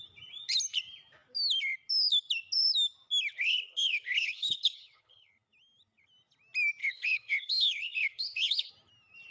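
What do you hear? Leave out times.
Oriental magpie-robin singing loudly in rapid runs of varied, high sweeping notes, broken by a few short pauses.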